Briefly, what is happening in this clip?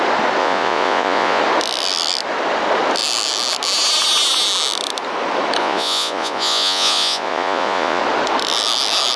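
Steady rushing of a wide, fast, shallow river.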